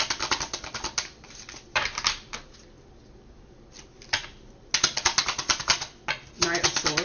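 A tarot deck being shuffled by hand: a fast flutter of cards snapping against each other, about ten clicks a second, that stops about a second in. A couple of single card snaps follow, then a second fast flutter runs for about a second and a half near the end, as the reader shuffles until a card comes out.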